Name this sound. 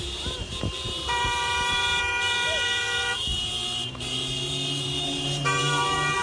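car horn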